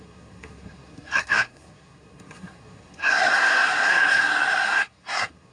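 CB radio receiving over its speaker: low background hiss with a short burst about one and a half seconds in, then about two seconds of loud, even-level radio noise as a transmission comes through. It cuts off suddenly and is followed by one short blip.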